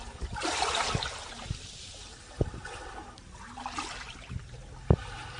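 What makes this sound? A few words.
waves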